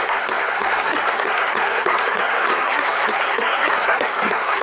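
Audience applauding steadily, with one person's loud, close claps standing out at about three a second.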